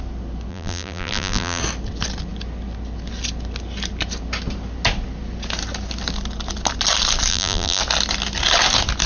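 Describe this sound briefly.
Trading card pack wrapper being torn open and crinkled, with scattered light clicks of cards being handled.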